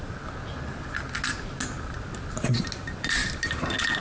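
Key being worked into a five-pin pin-tumbler lock cylinder and turned: a few sharp metallic clicks a second or so in, a dull knock, then a quicker run of clicks near the end as the key turns the plug.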